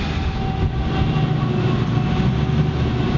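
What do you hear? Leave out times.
Diesel engines of farm tractors and a self-propelled forage harvester chopping maize.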